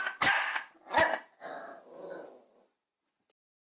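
Small white terrier puppy barking sharply at a knocked-over remote control: three loud barks in the first second and a half, then a couple of fainter, rougher sounds.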